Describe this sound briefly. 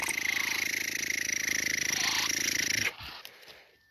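Caged black francolin giving long, harsh buzzing calls in two bouts.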